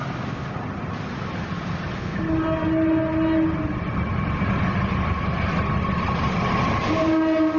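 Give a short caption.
Indonesian diesel locomotive approaching with a passenger train.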